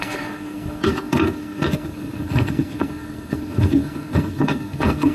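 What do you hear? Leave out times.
Irregular light clicks and knocks of a screwdriver and hands working at the sheet-metal back panel of a washing machine, over a faint steady hum.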